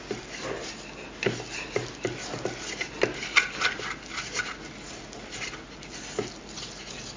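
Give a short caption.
Hands kneading butter into bread dough in a stainless steel mixing bowl: irregular rubbing and scraping against the metal, with a few sharper knocks on the bowl.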